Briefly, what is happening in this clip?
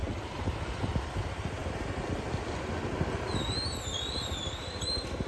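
Motorcycle being ridden: a steady low engine and road rumble.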